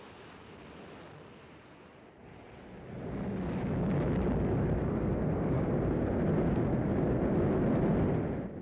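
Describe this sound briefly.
Rocket engines igniting and roaring at liftoff: a sudden loud onset.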